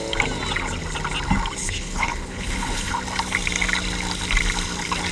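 Water sloshing and trickling in an open fire-attack water tank while a suction hose draws from it, with small splashes. A portable fire pump's engine runs underneath, its pitch falling in the first half-second and then holding steady.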